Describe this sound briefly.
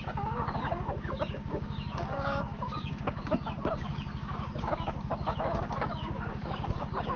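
A flock of brown hens clucking and calling continuously, many short overlapping calls, over a steady low hum.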